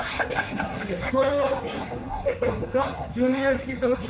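Several people talking at once: overlapping party chatter in a busy room.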